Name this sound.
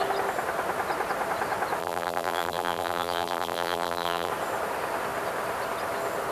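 engine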